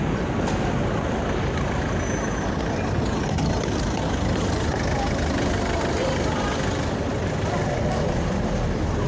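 City street noise: a steady rumble of road traffic with indistinct voices of passers-by. A few sharp clicks come close together about three and a half to four and a half seconds in.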